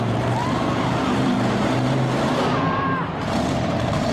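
Monster truck engine running loud and steady, with a brief sharp rev about two and a half seconds in.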